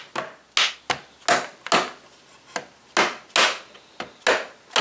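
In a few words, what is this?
mallet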